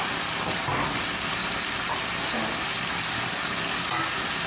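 Steady sizzling from a baking pan of sliced beef, onions and potatoes on the heat, with three sharp knocks against the pan: one at the start, one about a second in, and one near the end.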